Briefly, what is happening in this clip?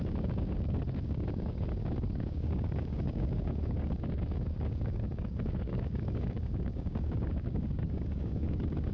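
Extra 330LX aerobatic plane's six-cylinder Lycoming engine and propeller running steadily in the open cockpit with no canopy, mixed with heavy wind buffeting on the microphone.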